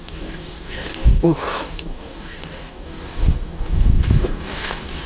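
Dull low thumps and knocks of handling close to the microphone as a small landed snakehead is grabbed and held, loudest in a cluster about three and a half to four and a half seconds in, with a man's short grunt about one and a half seconds in.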